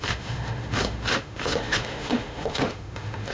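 Tarot cards being handled: drawn off the deck and laid down on a cloth, a series of light, irregular card clicks and slides.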